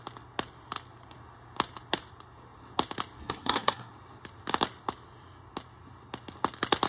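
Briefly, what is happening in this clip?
A ground fountain firework burns through its stages.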